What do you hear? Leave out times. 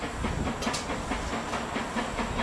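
Narrow-gauge (2 ft 3 in) steam locomotive approaching slowly, its exhaust chuffing in a steady rhythm over a hiss of steam, getting louder as it nears.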